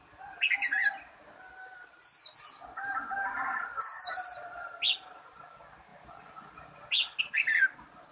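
Caged white-eye (khuyên) singing short, high-pitched twittering phrases, each falling quickly in pitch, about six of them spaced a second or so apart.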